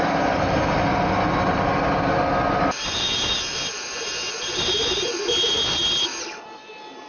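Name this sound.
wood lathe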